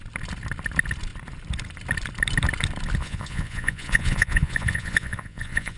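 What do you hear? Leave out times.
Mountain bike descending a rough dirt trail, heard from the handlebars: continuous rattling and clattering of the bike and tyres over the bumpy ground, with a low rumble underneath.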